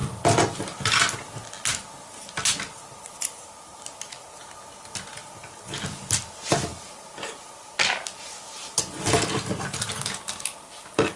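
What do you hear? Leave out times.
K'nex plastic rods, connectors and a wheel being handled and snapped together: irregular sharp plastic clicks.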